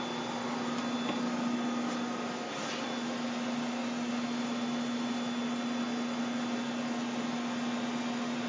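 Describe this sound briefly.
Powered-up industrial machinery running with a steady whir and a constant low hum.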